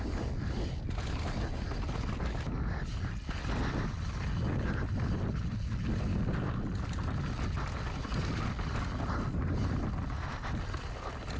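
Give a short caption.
Mountain bike descending a rocky, leaf-covered trail at speed: tyres rolling and clattering over stones and the bike rattling, with heavy wind buffeting on the camera's microphone.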